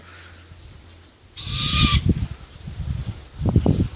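Hybrid great grey owl × brown wood owl giving one harsh, hissing call of under a second, about one and a half seconds in. Low thumps follow near the end.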